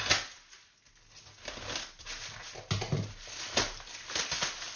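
Plastic shipping mailer being slit open with a knife and then pulled apart by hand: crinkling and tearing plastic in a series of short bursts.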